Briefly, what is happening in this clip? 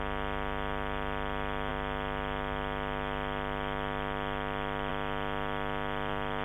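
A steady, faint electrical-sounding hum made of several fixed tones.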